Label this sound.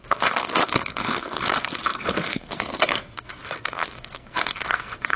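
toy packaging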